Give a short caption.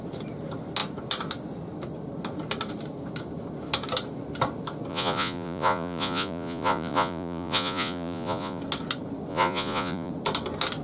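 Kitchen knife cutting rolled egg-noodle dough into strips, the blade tapping down onto the cutting board in quick, irregular clicks.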